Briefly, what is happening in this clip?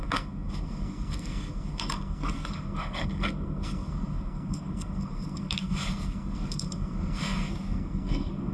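Plastic cap unscrewed from a 5-quart jug of motor oil and the foil seal under it torn away.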